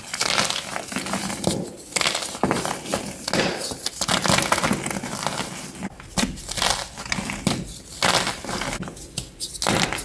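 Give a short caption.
Blocks of gym chalk (magnesium carbonate) crushed and crumbled between bare hands: a dense run of soft, dry crunches and crackles, unevenly spaced and varying in strength, as the blocks break apart into powder.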